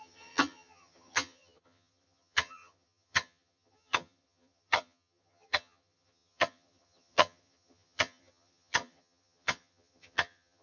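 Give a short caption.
Steady chopping on wood.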